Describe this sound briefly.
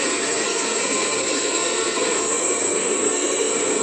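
Electric mini stone grinder (flour mill) running steadily, its 2.2 kW single-phase motor driving the grinding stone as it mills wheat into flour: a loud, even, continuous grinding noise.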